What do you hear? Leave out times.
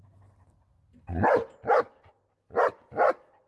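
Young long-coated German Shepherd barking in short runs of two or three sharp barks.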